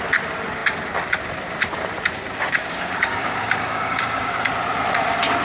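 Steady engine and vehicle noise with a sharp, regular tick about twice a second over it. A steady machine hum joins about three and a half seconds in.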